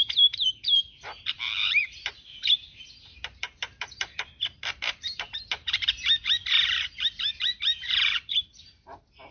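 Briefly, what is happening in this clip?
Javan myna singing: bursts of fast chattering notes mixed with short whistles, broken by brief pauses between phrases.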